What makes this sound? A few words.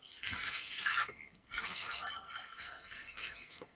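fishing reel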